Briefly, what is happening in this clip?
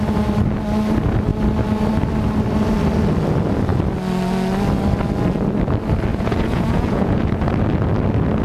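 DJI Phantom 2 quadcopter's four electric motors and propellers, heard close from the aircraft itself.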